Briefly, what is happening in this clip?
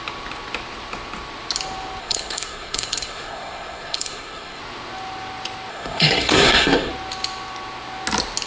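Hand ratchet clicking in short quick runs as it is worked back and forth.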